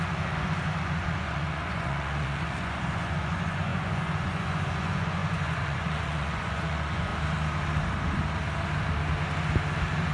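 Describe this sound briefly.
Several tractor diesel engines running together at a steady, unchanging pitch, working hard under heavy load to drag an overloaded sugarcane trolley.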